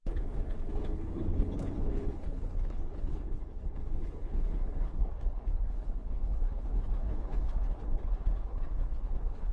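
Engine and road noise inside a motorhome's cab while driving: a loud, steady low rumble of tyres and engine. It cuts in abruptly just after a moment of silence, and an engine note stands out over the first couple of seconds.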